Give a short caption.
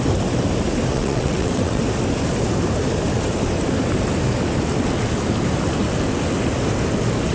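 Shallow stream rushing and splashing over rocks, a loud, steady noise of running water.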